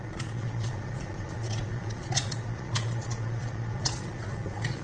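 Doberman biting and chewing a crisp slice of food: a run of short sharp crunches, about two a second, over a low steady room hum.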